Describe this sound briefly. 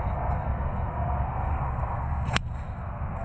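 A driver striking a golf ball off the tee.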